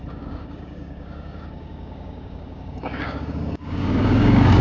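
Harley-Davidson Street Bob's Milwaukee-Eight V-twin with a Miller exhaust, idling with a steady low beat. About four seconds in the throttle opens and the motorcycle pulls away, and the engine gets much louder as it accelerates.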